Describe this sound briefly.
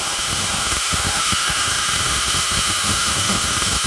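Double-ended Tesla coil arcing between its two terminals.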